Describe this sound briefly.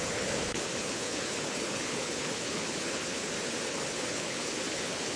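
Rushing water of a mountain stream and waterfall, a steady even rush.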